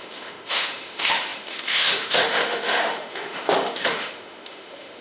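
Serrated knife sawing through a thick slice of raw cabbage on a wooden cutting board: a handful of rasping strokes about half a second apart, then a sharp knock as the blade comes through, before the sound dies away.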